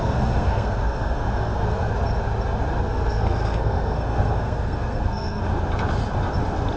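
Steady low rumble of a railway turntable rotating with an electric locomotive on it, with a few faint ticks.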